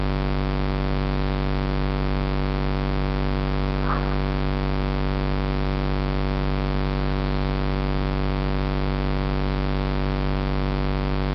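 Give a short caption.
Steady electrical hum with a buzzy stack of even overtones over a background hiss.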